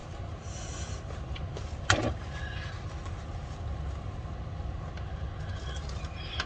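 Plastic bubble mailer rustling and crinkling as hands dig inside it, with a sharp click about one and a half seconds in and a few lighter clicks near the end, over a steady low background rumble.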